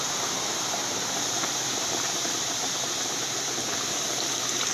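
Breaded chicken wings deep-frying in a pot of hot oil: a steady sizzle with faint crackles scattered through it.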